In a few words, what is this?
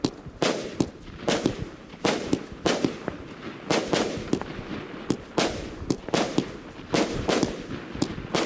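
firework cake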